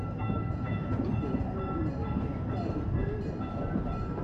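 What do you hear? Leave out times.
A small replica park train rolling along its track, heard from its open passenger cars: a steady running rumble with small clicks from the wheels and rails.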